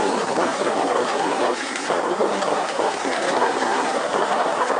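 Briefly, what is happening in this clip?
Steady loud rushing of wind on the microphone mixed with skis sliding over snow as the filming skier moves down the slope.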